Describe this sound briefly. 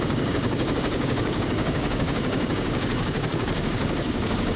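CH-46E tandem-rotor helicopter running on the ground with both rotors turning: a rapid, steady chop of the blades over the high whine of its twin turboshaft engines.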